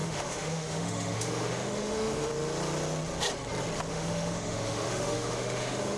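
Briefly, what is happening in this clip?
Mildly built 283 small-block Chevy V8 in a 1995 S10 pickup, heard from the cab while driving, pulling and rising in pitch several times with short breaks between shifts.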